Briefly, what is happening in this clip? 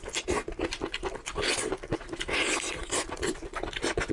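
Eating sounds: steamed chicken pulled apart by gloved hands and chewed, with many quick mouth clicks and smacks.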